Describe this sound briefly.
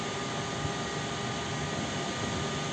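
SM31 diesel shunting locomotive running light at low speed past the platform.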